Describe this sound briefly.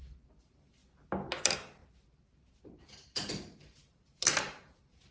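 Tableware set down on a table: a ceramic rice bowl, a wooden spoon and wooden chopsticks placed one after another. They make short, sharp clacks.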